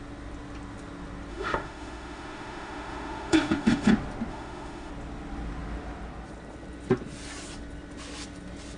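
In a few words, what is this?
tongs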